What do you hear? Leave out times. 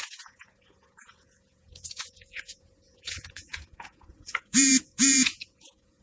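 Pages of a large hardcover comic book being turned by hand, a series of papery rustles and slides.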